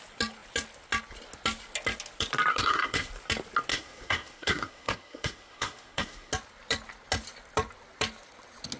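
Sharp, short knocks repeated steadily about three times a second, with a brief break near the end.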